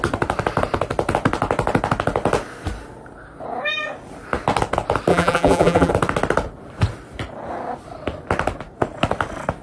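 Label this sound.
patting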